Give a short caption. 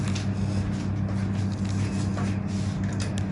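Steady low electrical hum with faint scattered clicks.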